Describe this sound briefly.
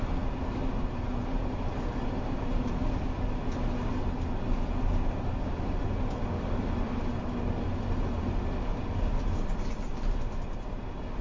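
Inside a large bus cruising at expressway speed: a steady low engine drone mixed with tyre and road noise, with an even hum that holds the same pitch throughout.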